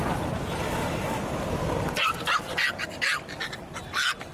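A Yorkshire terrier barking in a quick run of short yaps, about three a second, starting about two seconds in. Before the barking there is a steady rushing background noise.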